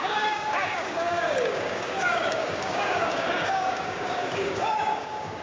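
Voices shouting across a large echoing sports hall during a karate bout: several drawn-out calls and shouts that overlap and glide in pitch, with scattered sharp thuds of blows or feet on the mats.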